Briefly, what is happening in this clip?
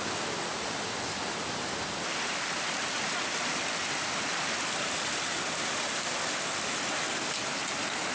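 Mill Creek running high and fast over boulders: a steady rush of whitewater, with a few faint ticks.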